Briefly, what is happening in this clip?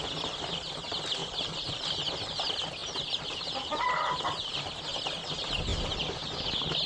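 Dozens of young chicks peeping continuously, their many high chirps overlapping into a steady chorus. A few lower, louder calls break through now and then.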